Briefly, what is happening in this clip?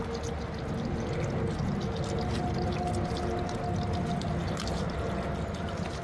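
Spring water trickling and dripping around a black plastic hose at the spring's intake, with a few faint sharp clicks as the hose is handled.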